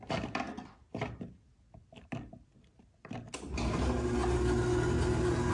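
Several quick clicks of keypad buttons being pressed to enter a code. About three and a half seconds in, a Chamberlain garage door opener starts up and runs with a steady motor hum as it raises the door.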